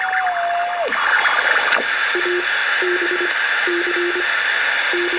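CB radio transceiver receiving on AM with steady static hiss. A whistling tone steps down in pitch and stops about a second in, while the knobs are being turned. Later come four short groups of low beeps.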